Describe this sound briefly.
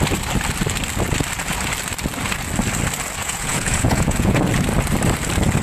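Wind buffeting the microphone over the rush of the sea aboard a fishing boat.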